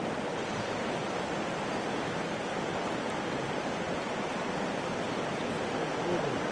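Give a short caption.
River rapids: fast water rushing steadily over and around boulders.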